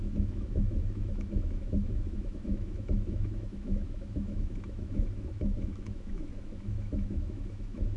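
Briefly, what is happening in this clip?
Kayak under way: a steady, loud low rumble of water and wind noise on the boat-mounted camera's microphone, with a faint hum under it and scattered light ticks.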